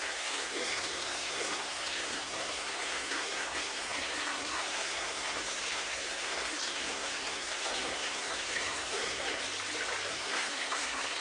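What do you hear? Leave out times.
A steady stream of water pouring into a fish tank, a continuous splashing and trickling at the surface.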